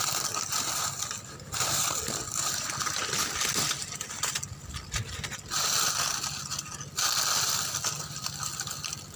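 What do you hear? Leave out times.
Dry twigs and dead leaves rustling and crunching as a hand pulls apart an old, crumbling spotted dove's nest, in several irregular bouts.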